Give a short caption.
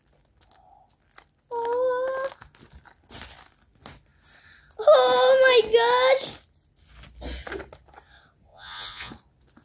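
Plastic wrap on a macaron box crinkling and tearing in a few short bursts as it is pulled off, between a child's short exclamations.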